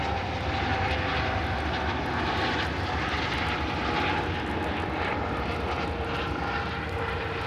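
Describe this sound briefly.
An aircraft passing over.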